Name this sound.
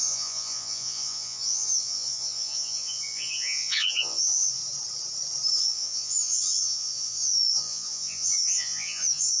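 chirping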